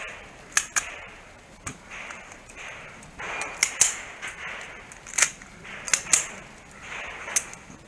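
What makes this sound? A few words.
pistol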